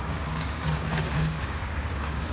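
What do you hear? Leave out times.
Small crawler excavator's diesel engine running steadily as it works.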